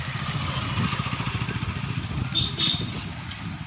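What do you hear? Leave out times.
Motorcycle engine running at low speed close by, its exhaust beat steady and rapid.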